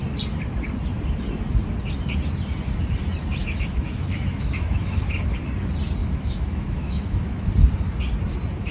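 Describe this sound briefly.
Many small birds chirping and calling, short rapid notes scattered throughout, over a steady low rumble.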